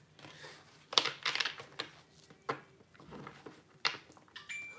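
Tarot cards being shuffled by hand, in a few short bursts of card noise.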